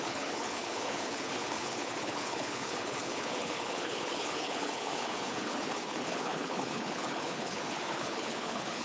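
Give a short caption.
WL-24 vortex air-bubble vegetable washing machine running: the steady hum of its motors under the churning, bubbling water in its wash tank.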